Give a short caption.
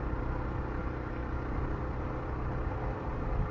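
Motorcycle engine under way.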